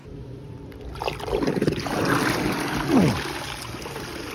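Water splashing and streaming off a Beatbot AquaSense robotic pool cleaner as it is hauled out of the pool while still switched on. The splashing starts about half a second in and is loudest a little past the middle.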